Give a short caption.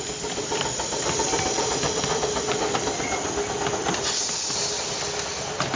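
Miniature steam locomotive hissing steam as it runs past close by, with light clicking of the wheels on the track.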